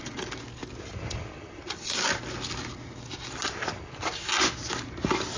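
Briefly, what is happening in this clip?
Laminated polyethylene backing layers of an eSAPI armor plate being peeled and torn apart by hand. There are separate sharp rips with crinkling.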